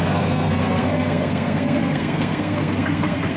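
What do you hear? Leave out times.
Diesel engine of a SANY crawler excavator running steadily as it loads soil into a dump truck, with a few knocks of earth and rock dropping into the truck's steel bed.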